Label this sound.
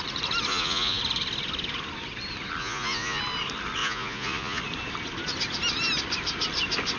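birds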